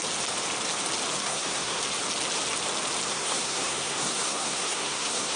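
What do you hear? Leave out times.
Steady, even hiss of water over flooded ground, with faint scattered ticks.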